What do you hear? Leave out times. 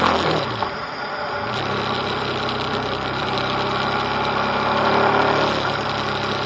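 Motorcycle engine running while riding.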